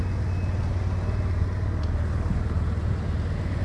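A motorcycle engine idling, a steady low running sound with a fast, even pulse.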